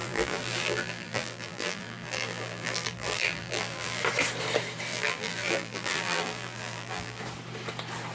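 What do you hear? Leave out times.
Unboxing handling: cardboard box flaps opened and a keyboard slid out of its white wrapping sheet, giving irregular rustling, scraping and light knocks.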